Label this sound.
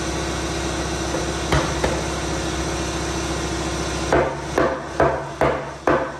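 power tool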